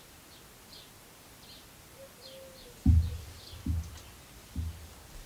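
Small birds chirping faintly in the background. About two and a half seconds in come three dull knocks roughly a second apart, the first the loudest, from the lathe's collet chuck being turned by hand under a dial test indicator.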